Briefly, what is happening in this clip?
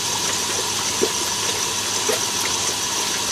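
Steady trickle of water over a low, even pump hum from an aquaponics pond, with a few faint clicks.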